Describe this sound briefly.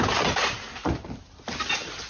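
Packaging being handled and opened to unbox a motorcycle swing arm: scattered knocks and clicks, with several bursts of rustling or tearing.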